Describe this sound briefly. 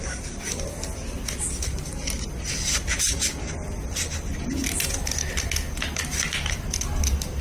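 Scissors snipping a strip of paper to cut a fringe along its edge.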